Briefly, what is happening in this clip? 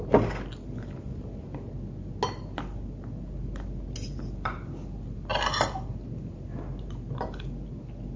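Metal spoon and fork clinking and scraping against a plate.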